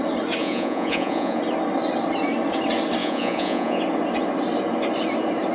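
Small songbirds chirping and twittering in many short, high calls, over a steady low background hum.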